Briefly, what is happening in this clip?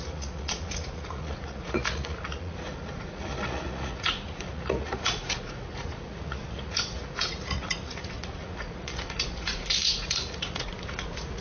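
Whole boiled shrimp being peeled by hand and eaten: the shells crackle and snap in irregular clicks, with chewing between, over a steady low hum.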